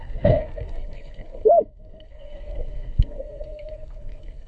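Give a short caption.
Muffled underwater sound.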